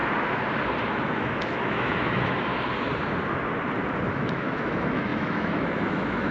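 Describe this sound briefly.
Steady road traffic noise heard from a bicycle riding beside a busy city street.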